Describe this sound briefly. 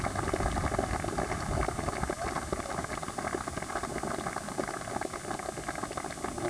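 Cricket spectators clapping.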